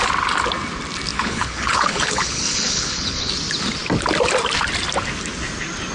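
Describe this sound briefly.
Still-water wetland ambience: a short call repeated several times, high chirping birdsong, and a few sharp knocks.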